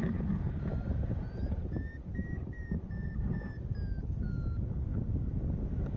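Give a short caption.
Wind rushing over the camera microphone during a tandem paraglider flight, loud and steady, with a faint thin tone that slowly rises and falls in pitch.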